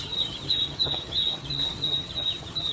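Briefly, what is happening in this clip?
Ducklings peeping.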